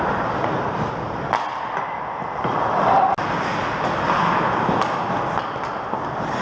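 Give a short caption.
Hockey skates scraping and carving across rink ice in a steady hiss, with a few sharp clacks of sticks and puck scattered through it.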